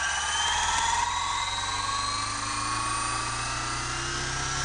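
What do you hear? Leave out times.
Align T-Rex 600 RC helicopter, heard through a camera mounted on it, spooling up.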